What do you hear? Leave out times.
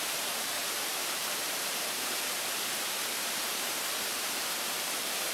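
Waterfall: white water plunging onto rocks in a steady rush.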